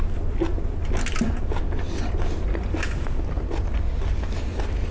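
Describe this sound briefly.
Close-up chewing of a mouthful of broccoli, with irregular small crunches and mouth clicks.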